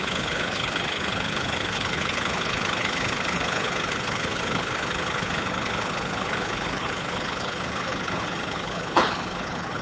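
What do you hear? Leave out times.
A steady mechanical hum, like an idling engine or machinery running, over outdoor background noise.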